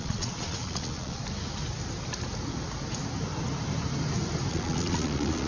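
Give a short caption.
A motor vehicle's engine rumbles steadily and grows louder as it approaches.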